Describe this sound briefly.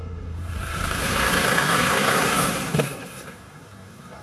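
Low, steady hum of an ambulance engine idling, heard from inside the cab.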